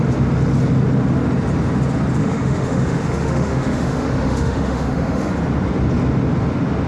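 Steady rumble of road traffic and vehicles.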